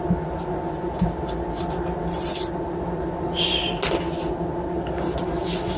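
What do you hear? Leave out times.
Small metal parts and tools clicking and clinking on a workbench while screws are worked out of a brushless motor's end plate, with short scraping between the clicks.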